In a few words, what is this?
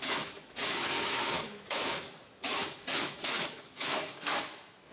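sewing machine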